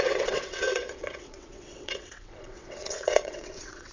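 Dried mushrooms tipped from a jar into a ceramic stew pot and pushed in among the vegetables by hand, with a rattle and ring of the jar at the start and a few scattered clinks and knocks, the sharpest a little past three seconds in.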